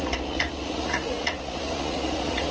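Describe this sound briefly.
Cat 320DL hydraulic excavator's diesel engine running steadily as it works, loading a dump truck.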